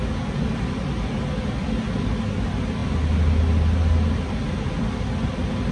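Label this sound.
room noise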